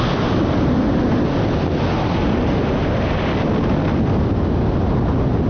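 Loud, steady rush of wind over the camera microphone from the airflow of a wingsuit in flight, dropping off suddenly just before the end.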